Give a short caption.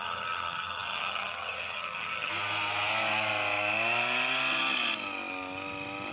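Small two-stroke engine of a backpack power sprayer running steadily while pesticide is sprayed.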